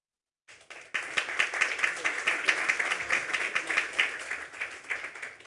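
Audience applauding, starting about half a second in and dying away just before the end.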